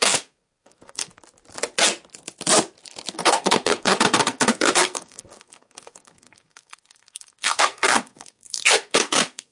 Sound effects > Other mechanisms, engines, machines
Working with scotch tape